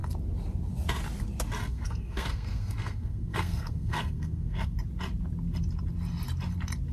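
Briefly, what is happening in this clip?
A person biting into and chewing a Twix chocolate egg, its crisp cookie crunching in many small, sharp crackles through the chewing. A steady low hum runs beneath.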